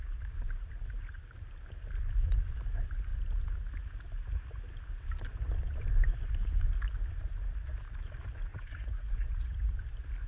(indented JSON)
{
  "title": "Vyzuonos, Lithuania, river Sventoji underwater",
  "date": "2020-10-25 15:30:00",
  "description": "Hydrophonein the river, near the fallen branch",
  "latitude": "55.61",
  "longitude": "25.49",
  "altitude": "94",
  "timezone": "Europe/Vilnius"
}